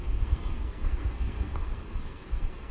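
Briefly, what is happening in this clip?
Wind buffeting the microphone in uneven gusts over the steady wash of surf breaking on the beach.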